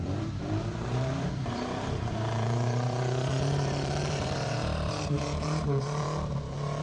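Engines of off-road 4x4 vehicles running and revving as they drive in, the pitch rising and falling with the throttle.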